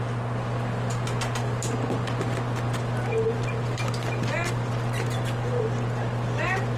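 Steady low hum of room equipment, with scattered light clicks and taps as a large dog moves and sniffs right up against the microphone, and a few short high squeaks.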